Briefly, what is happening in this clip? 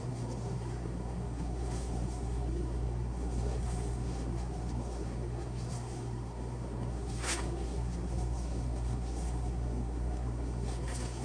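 Steady low hum of room tone.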